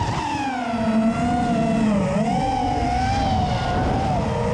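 Quadcopter's electric motors and propellers whining, the pitch wavering up and down as the throttle changes, over wind rumble on its onboard camera's microphone.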